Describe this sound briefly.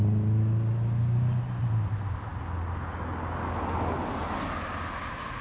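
A car engine running close by.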